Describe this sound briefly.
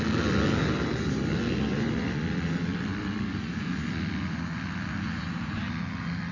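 Several racing quad bikes' engines revving hard, their pitch rising and falling with throttle and gear changes.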